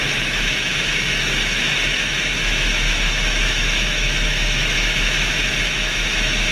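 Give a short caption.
Steady rush of airflow and propeller-engine drone in flight, picked up by a camera mounted on a motorglider's wing.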